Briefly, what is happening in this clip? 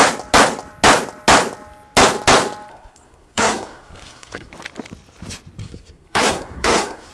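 Semi-automatic pistol fired in quick strings.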